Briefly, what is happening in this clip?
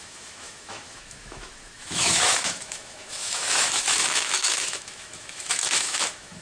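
A cloth tea towel covering a glass bowl of dough being handled and pulled off.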